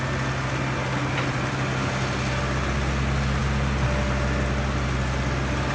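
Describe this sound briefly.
Caterpillar E120B excavator's diesel engine running steadily as it digs and loads soil into a dump truck, a constant low drone with an even pitch.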